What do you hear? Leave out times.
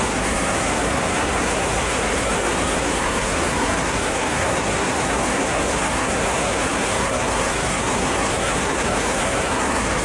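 Floodwater of a swollen river rushing loudly and steadily, an unbroken wash of white water.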